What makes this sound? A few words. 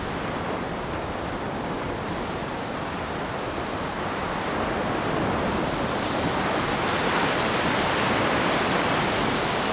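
surf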